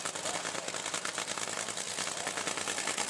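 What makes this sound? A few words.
dragster engine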